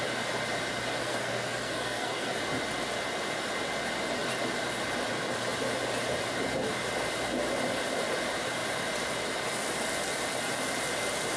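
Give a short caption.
A steady fan-like hum and hiss.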